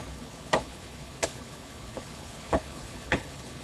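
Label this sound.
machete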